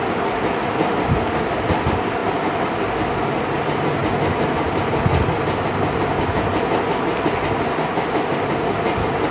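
A steady rumbling background noise with faint, irregular low knocks in it.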